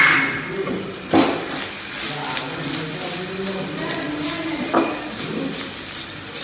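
A steel spoon stirring grated coconut into onion and chilli-powder masala in an aluminium kadai, scraping over the pan. There are a few sharp clinks of metal on metal, two close together at the start and the loudest, over a light sizzle of oil.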